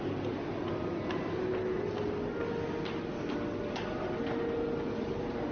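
Steady background hum of a large indoor space, with faint wavering tones in it and a few short, sharp clicks and clinks between about one and four seconds in.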